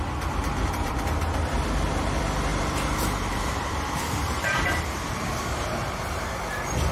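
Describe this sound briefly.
London bus in motion heard from on board: steady engine and road rumble.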